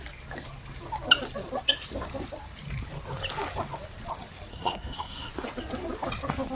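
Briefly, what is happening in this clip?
Domestic chickens clucking with many short calls, among small clicks.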